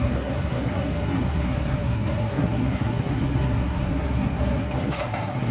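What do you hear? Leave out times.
Diesel engine and hydraulic system of a 20-ton-class excavator running steadily under load, with a whine that swells and fades as the boom and bucket move. Several sharp cracks come through as the bucket chops and breaks up an old oil palm trunk for replanting.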